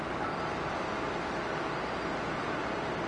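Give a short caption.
Steady din of heavy construction machinery: diesel engines of piling rigs, a crawler crane and trucks running together.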